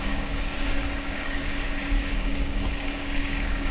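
Kubota diesel engine of a Bobcat E35i mini excavator idling steadily, heard through its open engine compartment, with a deep even rumble.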